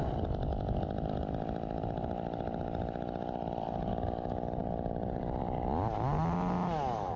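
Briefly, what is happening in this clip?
Two-stroke chainsaw running continuously, its engine pitch dipping and rising several times.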